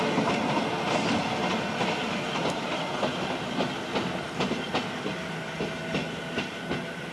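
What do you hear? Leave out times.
Tobu Railway boxcab electric locomotive and brake van rolling past: wheels clicking over rail joints, with a motor whine that rises slowly in pitch as it gathers speed.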